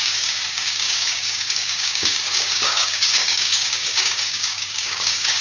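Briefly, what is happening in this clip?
Close-miked chewing of pizza and hamburger: a continuous stream of fine, crackly wet mouth clicks.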